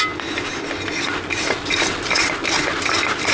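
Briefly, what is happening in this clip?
Metal clicks and scraping as a backpacking canister stove is screwed onto its gas canister.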